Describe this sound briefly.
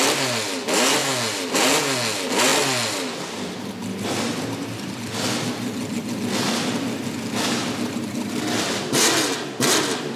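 Cosworth GAA 3.4-litre DOHC V6 of a 1974 Ford Capri RS 3100 Group 2 race car warming up, its throttle blipped again and again so the revs rise and fall.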